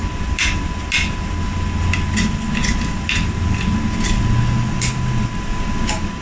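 Metal hand scraper scratching loosened glue residue off an iPhone 8 Plus frame in short, sharp strokes, about eight of them, spaced irregularly. The residue has been softened by glue remover and laser and is coming off in flakes. Under the strokes runs a low steady hum with a faint steady high tone.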